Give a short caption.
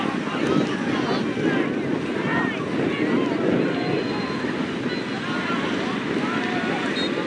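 Wind rumbling steadily across the microphone, with many scattered, distant shouts and calls from soccer players and spectators.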